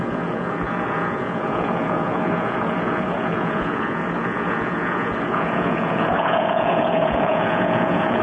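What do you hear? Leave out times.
Paramotor engine running steadily in flight, heard as a narrow, muffled hum through a Bluetooth helmet-headset microphone.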